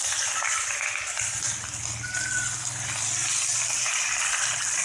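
Pieces of old hen sizzling in hot oil in a wok as a spatula stirs them, with a few sharp knocks of the spatula against the pan.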